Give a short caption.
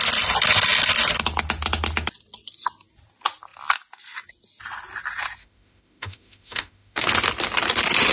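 Crinkling and rustling of plastic candy packaging as it is handled and torn open, in bursts separated by pauses. A few sharp knocks come in among them, the loudest late on.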